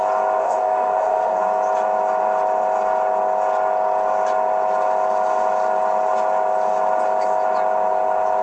Tallinn, Baltijaam parking meter - Tallinn, Baltijaam parking meter (recorded w/ kessu karu)
hidden sounds, internal noises of a parking meter outside Tallinns main train station.